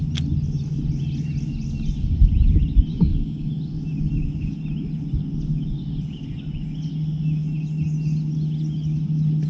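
Wild birds chirping and calling, many short notes overlapping, over a steady low hum. There is a single sharp click just under half a second in, and a few dull low thuds around two and a half seconds in.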